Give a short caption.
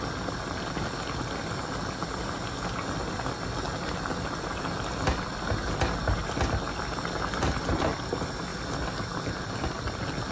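Curry broth boiling and bubbling steadily in a non-stick pan.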